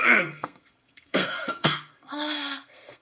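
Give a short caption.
A person coughing in several short bursts and clearing the throat, with a brief voiced sound between them: coughing brought on by the burn of very spicy cheese buldak noodles.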